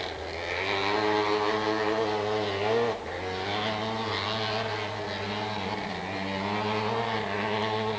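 Kawasaki KX500 two-stroke dirt bike engine working hard up a steep cinder hill climb, its pitch rising and falling with the throttle. The note drops briefly about two and a half seconds in.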